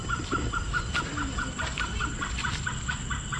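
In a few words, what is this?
bird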